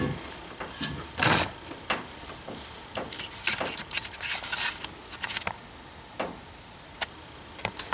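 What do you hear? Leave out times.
Scattered metal clunks, knocks and scrapes as an intake manifold is handled and lowered into place on a Chevrolet 5.7 Vortec V8, with three sharper knocks standing out.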